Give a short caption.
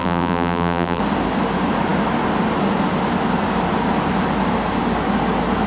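Steady low drone of a river towboat's diesel engines pushing loaded barges upstream, even and unchanging throughout.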